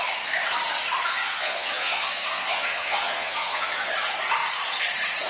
In the Saint-Georges d'Hurtières underground mine, water is quietly flowing.
Saint-Georges-d'Hurtières, France, 8 June 2017, 08:00